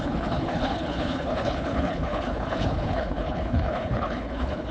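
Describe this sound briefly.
Pt47 steam locomotive and its passenger train running away along the track, the rumble of the train slowly fading.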